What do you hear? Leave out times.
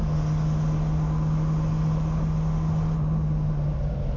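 In-cabin sound of a 1991 Volvo 240 race car's 2.3-litre four-cylinder engine pulling at full throttle near 6,000 rpm.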